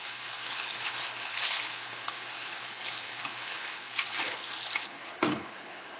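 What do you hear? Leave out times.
Sliced cabbage and onion sizzling as they are stir-fried in a hot nonstick wok, stirred with a wooden spatula.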